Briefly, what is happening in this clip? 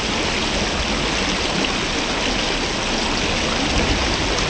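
Steady rushing of stream water, an even hiss with no breaks.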